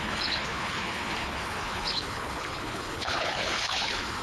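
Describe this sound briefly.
A hooked carp splashing and sloshing at the surface while it is played toward a landing net.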